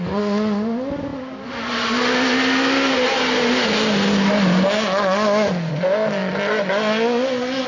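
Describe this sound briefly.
Rally cars passing flat out one after another, about five in turn, among them a Renault Clio, a Subaru Impreza and a Mitsubishi Lancer Evolution. Each engine revs hard, its pitch climbing and dropping through gear changes as it brakes for the junction and accelerates away.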